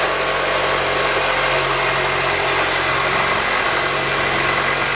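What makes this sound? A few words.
jigsaw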